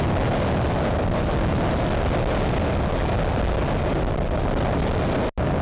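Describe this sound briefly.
Steady wind and road noise on a bike-mounted camera microphone while riding a Suzuki GN125 motorcycle.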